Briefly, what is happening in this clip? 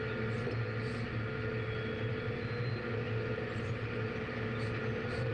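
Cat 615 paddle-wheel scraper working close up: a steady diesel drone with the elevator chain and flights running through gravel, and scattered clanks and rattles from stones and chain.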